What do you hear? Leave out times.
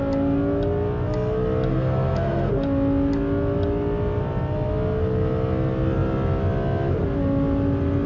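Lamborghini Huracán Performante's naturally aspirated V10 on its stock exhaust, pulling hard at full throttle. Its pitch climbs steadily through four upshifts, each gear held longer than the last.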